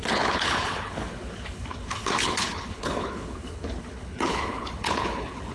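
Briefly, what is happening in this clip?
Tennis ball strokes and bounces echoing in a large indoor hall.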